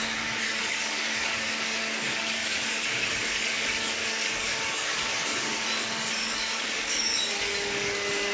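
Steady whirring drone of a hydraulic cardboard baling line's machinery running, with a faint higher hum joining near the end.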